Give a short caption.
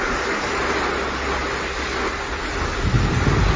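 Snowboard sliding over packed snow: a continuous scraping hiss and rumble of the board's base and edges, with wind buffeting the microphone.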